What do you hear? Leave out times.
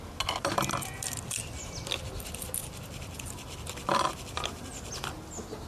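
A fine metal mesh sieve tapped and shaken as flour is sifted into a plastic tub, with scattered light clicks, clinks and knocks of kitchenware on a wooden table.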